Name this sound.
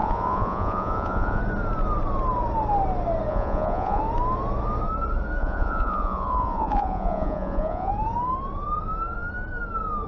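siren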